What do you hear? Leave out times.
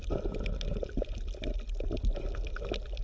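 Underwater bubbling and gurgling: irregular pops and clicks of bubbles over a steady low rumble.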